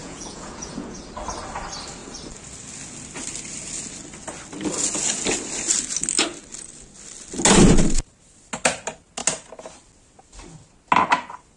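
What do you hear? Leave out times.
Footsteps on paving stones.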